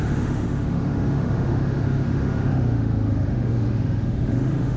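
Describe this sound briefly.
ATV engine running at low speed while riding along a dirt trail, steady, with its pitch rising and falling a little a few times as the throttle changes.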